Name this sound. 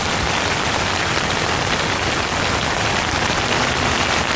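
rain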